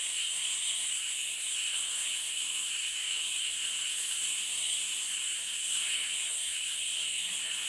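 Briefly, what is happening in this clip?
Robotic plasma torch cutting steel channel, a loud steady hiss.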